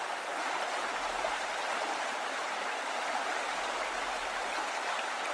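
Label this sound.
stream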